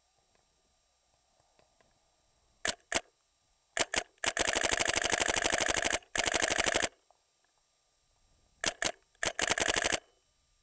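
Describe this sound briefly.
Paintball marker firing.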